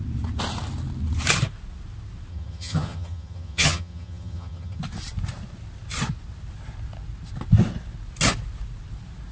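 Shovel digging sandy soil: repeated short scrapes of the blade cutting in and the soil being thrown, about one a second, some with a dull thud.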